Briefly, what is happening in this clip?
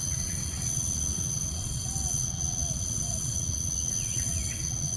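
Tropical insects shrilling steadily in several high tones, with soft short chirping calls coming and going over a low steady rumble.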